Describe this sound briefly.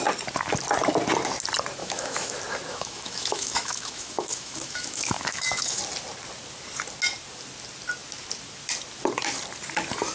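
Close-miked eating of ramyeon noodles in seaweed soup: broth dripping as noodles are lifted with chopsticks, sharp clicks of chopsticks against the bowls, and a few short slurps.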